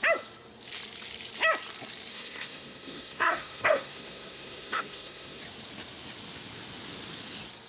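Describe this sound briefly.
Jack Russell terrier giving short, sharp barks, single or in quick runs.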